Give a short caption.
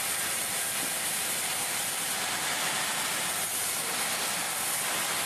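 Large band sawmill running, its blade sawing through a big teak log with a steady, high, hiss-like noise.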